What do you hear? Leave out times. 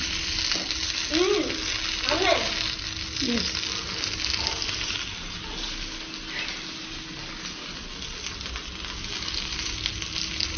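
Masala-coated fish pieces shallow-frying in oil on a flat nonstick tawa, sizzling steadily, with clicks and scrapes from a steel spatula turning them.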